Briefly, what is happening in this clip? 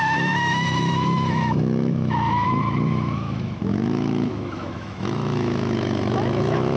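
Stunt motorcycle engine revving up and down over and over as the rider works the throttle.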